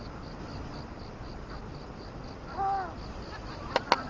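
Insects chirping in a steady, even pulse, about four pulses a second, with a brief faint voice about three seconds in and three sharp clicks near the end.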